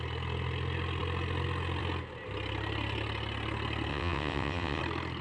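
Sonalika 50 HP Tiger tractor's diesel engine running steadily under load while it pulls a rotavator through the soil. The engine note briefly dips about two seconds in, then carries on at the same level.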